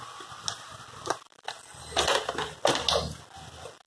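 A few sharp handling clicks and knocks, about four, the loudest two a little over two and three seconds in: a TV's power cable being handled and its plug pushed into a wall socket.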